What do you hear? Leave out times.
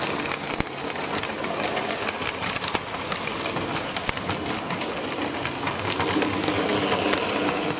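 Model train running on the layout track: a steady rolling rattle of small wheels with many fine clicks and an electric motor hum.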